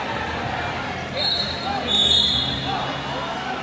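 Two short, high, steady whistle blasts, the second a little longer, over the chatter of a crowded gym; typical of a wrestling referee's whistle.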